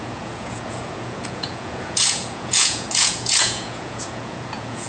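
Cordless electric ratchet spinning a bolt at the drive shaft's front flange in four short bursts, about half a second apart, a couple of seconds in.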